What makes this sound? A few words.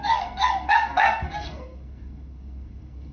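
intercom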